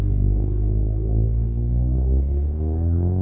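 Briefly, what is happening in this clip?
Ford Mustang EcoBoost's turbocharged 2.3-litre four-cylinder heard through an MBRP Race cat-back exhaust, recorded at the tailpipe as the car accelerates. The exhaust note climbs and drops back with each upshift, over several pulls.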